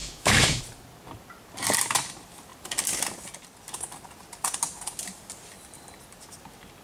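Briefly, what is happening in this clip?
A 2001 Citroën C5 steering wheel is struck by hand to knock it loose from the steering column.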